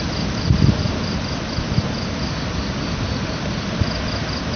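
An insect chirping in an even pulse of about five chirps a second, over a low rumble of wind on the microphone. A brief low thump about half a second in.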